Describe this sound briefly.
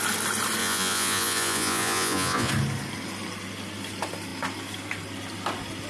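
Siemens WM14N2L3 front-loading washing machine: its control panel beeps over and over as the programme and options are set.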